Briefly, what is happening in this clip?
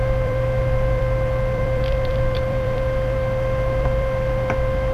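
Steady electrical hum with a high, even whine, and a few faint clicks of plastic puzzle pieces being handled and fitted together.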